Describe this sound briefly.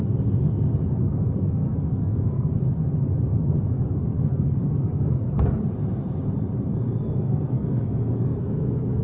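Steady low rumble of a car driving through city streets: engine and tyre noise.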